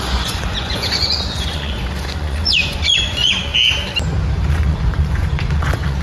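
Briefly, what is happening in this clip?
Birds calling in the garden.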